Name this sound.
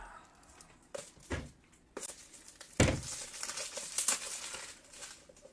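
card pack wrapper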